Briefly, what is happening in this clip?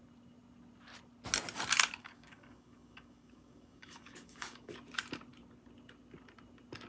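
Irregular crinkling and rustling, like something being handled, coming and going in bursts.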